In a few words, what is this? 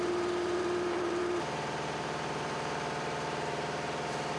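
machinery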